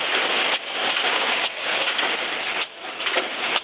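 Automatic wire mesh welding machine running, its row of pneumatically driven welding heads cycling with a rough hissing clatter that repeats about once a second. Sharp clicks join in over the last second.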